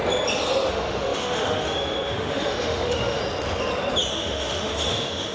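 Handballs bouncing on a sports-hall floor, with many short, high squeaks of sports shoes on the court surface.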